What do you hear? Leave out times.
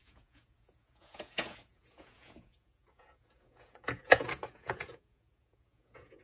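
Handling noise on a small portable reel-to-reel tape recorder: scattered bursts of clicks and light clatter.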